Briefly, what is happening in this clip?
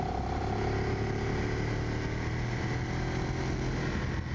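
Ducati Streetfighter 848's L-twin engine running under way, its pitch shifting with the throttle.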